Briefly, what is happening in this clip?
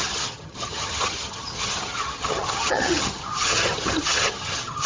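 Dry straw rustling and crackling as hands press and fluff it into a plastic tub to form a nest.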